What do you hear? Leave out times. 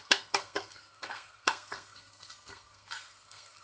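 Steel spatula stirring and scraping sliced onions and ginger-garlic paste frying in oil in a black kadai: a sizzle under many irregular clicks and scrapes of metal on the pan.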